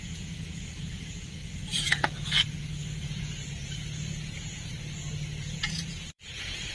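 Steel ladle clinking a few times against a steel plate while curry is served onto rice, the clinks bunched together about two seconds in, with a fainter one later, over a faint steady hum.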